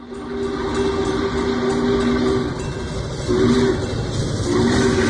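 Norfolk & Western 611's steam chime whistle blowing over the noise of the moving train: a long blast, a short one about three and a half seconds in, then another long blast starting near the end.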